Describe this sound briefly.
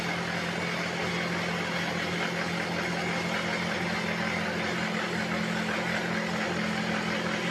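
Large sawmill band saw running and cutting through a teak log, a loud steady machine drone.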